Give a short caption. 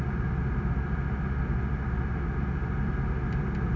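Sling 2's Rotax 912 four-cylinder engine and propeller running steadily in flight, heard from inside the cockpit as a constant drone.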